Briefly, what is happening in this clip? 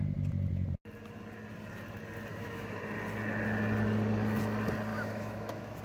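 Car engine running.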